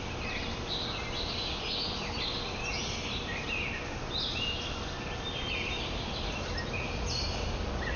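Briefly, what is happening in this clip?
Birds calling, many short high chirps and calls overlapping one another, over a low steady rumble.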